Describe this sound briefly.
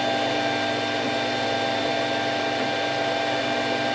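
Cocoon Create FDM 3D printer (a rebadged Wanhao Duplicator i3) running as it prints the first layers: a steady whir of its fans and motors with several held tones.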